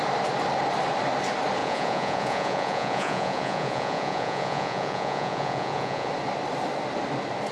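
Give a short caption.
Electric commuter train running at speed, heard from inside the passenger car: a steady rumble of wheels on rails that slowly grows a little quieter, with a faint tick or two.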